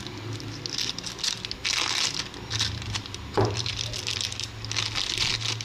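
Clear plastic wrapping on a deck of playing cards being crinkled and pulled off by hand, in irregular bursts of crackling that are loudest about two seconds in, with a sharp click a little later.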